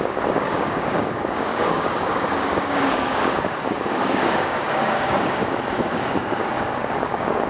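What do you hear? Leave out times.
Wind buffeting a bicycle-mounted camera's microphone while riding, mixed with road noise and passing car traffic.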